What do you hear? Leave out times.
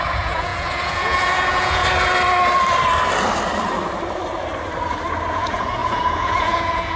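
Electric RC hydroplane's brushless motor and prop drive running at speed on the water.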